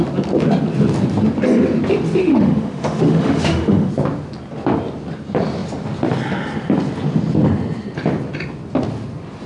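Chairs being pushed back and footsteps on a stage floor as several people get up and move about: a scattered run of knocks, bumps and shuffles.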